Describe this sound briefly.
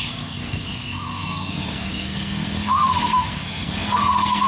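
Birds calling and chirping in short, scattered bursts.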